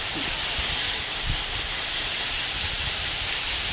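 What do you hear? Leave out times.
Compressed air hissing from a blow nozzle on an air hose as it blows loose fur out of a dog's coat.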